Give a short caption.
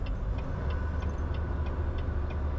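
Volvo VNL 760 semi-truck driving at a steady pace: a constant low engine drone with road noise.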